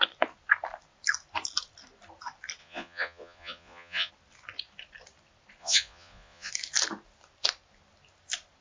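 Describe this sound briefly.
Close-miked biting and chewing of a fried croquette with a breadcrumb crust: a dense, irregular run of crisp crunches and small crackles from the mouth.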